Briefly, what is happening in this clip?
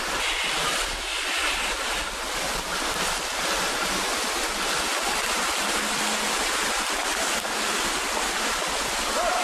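Steady, even outdoor hiss with no distinct event.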